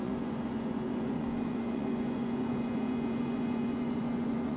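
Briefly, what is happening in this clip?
A steady mechanical hum with a faint hiss behind it, unchanging in pitch and level.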